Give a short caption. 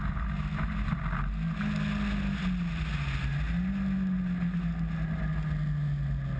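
Caterham R300 Superlight's four-cylinder engine at race pace, heard from the car, its note rising and falling with the throttle and gear changes.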